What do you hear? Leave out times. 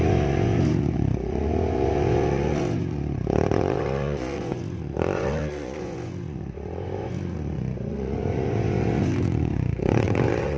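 Honda Verza 150's single-cylinder engine being revved through its freshly hollowed-out muffler, a series of throttle blips with the pitch rising and falling each time. The muffler's baffling has been bored out to give a deeper, louder note.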